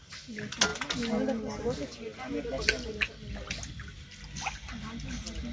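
Footsteps in shallow floodwater on a hard floor: a few scattered, irregular sharp splashes and clicks, under indistinct voices.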